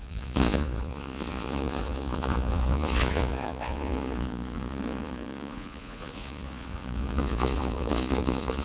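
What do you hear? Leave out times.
Mountain bike riding fast downhill on a muddy dirt trail: steady rushing wind noise on the camera mic over the tyres on dirt, with the bike rattling and clicking over bumps. A short lull.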